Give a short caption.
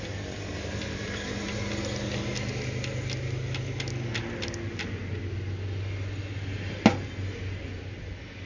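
Light metallic clicks and taps as a homemade steel chuck key's bevel gear works the teeth of a drill's keyed chuck.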